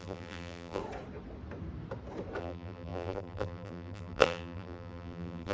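Braided USB-C cable being handled and plugged into the back of a computer monitor: rustling and scattered small clicks and knocks against the plastic housing, with one sharp click about four and a half seconds in.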